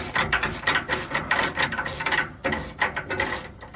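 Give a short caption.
Hand socket ratchet clicking in quick runs of strokes, with short pauses between runs, as bolts are run into the bumper mounting bracket on a truck frame.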